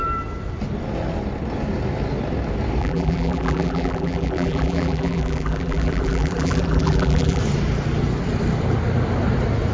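Railway level-crossing warning signal beeping in an even on-off rhythm, stopping about half a second in. A steady low rumble of passing vehicles follows.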